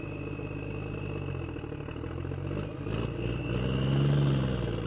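Homemade toy tractor running: a small electric motor's steady high whine over an engine-like drone, which swells and bends up and back down in pitch about four seconds in.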